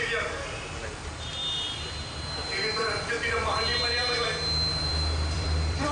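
An actor speaking stage dialogue, in short phrases with a pause between them. A low, steady hum comes in about halfway through and runs under the voice.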